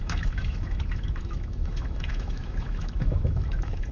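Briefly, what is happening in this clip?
Water trickling and lapping against the hull of a small boat, with scattered clicks and knocks from handling the rod and tackle.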